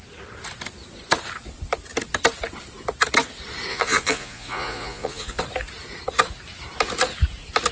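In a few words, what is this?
knife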